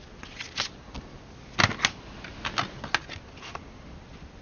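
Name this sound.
CD case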